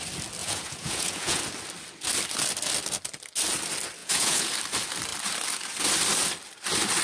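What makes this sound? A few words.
tissue paper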